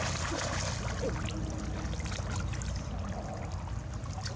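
Shallow muddy paddy water trickling and sloshing as hands grope through it for fish, with scattered small splashes. It is loudest about the first second, then quieter.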